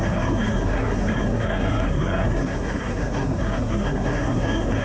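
Police helicopter's turbine engine and rotors heard from inside the cabin: a steady noisy drone with a few thin, steady whining tones. It drops slightly in level about two and a half seconds in.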